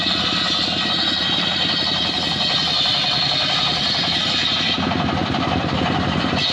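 Engine-driven circular sawmill ripping a mahogany log. The engine runs with a steady rapid pulse under the high noise of the big blade cutting, which breaks off for about a second and a half near five seconds in, then comes back.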